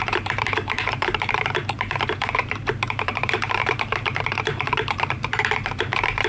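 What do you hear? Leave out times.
Typing on a Tokyo60 60% mechanical keyboard with Alpaca linear switches and high-profile MT3 keycaps.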